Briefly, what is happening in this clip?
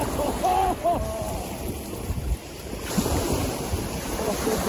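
Small sea waves washing onto a pebble beach, with wind rushing over the microphone.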